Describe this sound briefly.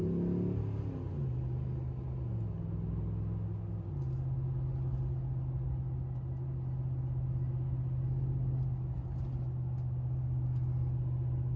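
Cab sound of a 2018 Ram 1500 pickup speeding up.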